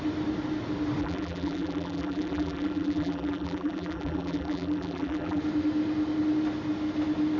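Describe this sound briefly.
Cabin noise of an airliner rolling along the runway after landing, heard from inside the cabin: a steady rumble of engines and wheels under a constant low hum.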